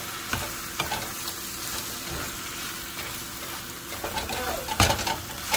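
Fried tortilla pieces and scrambled eggs sizzling in a frying pan while a spatula stirs and scrapes them, with a louder burst of scraping about five seconds in.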